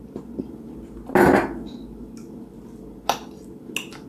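A ceramic mug set down on the table with one sharp knock about a second in, followed by a few light clicks of a fork against a plate.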